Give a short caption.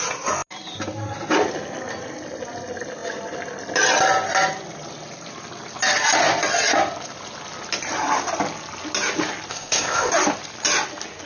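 Metal spatula scraping and knocking against a steel kadai while chicken in masala is stirred, over a steady sizzle of the curry frying.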